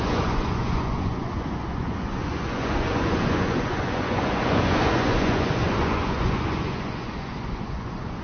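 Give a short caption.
Ocean surf: waves breaking close to shore and washing up the beach.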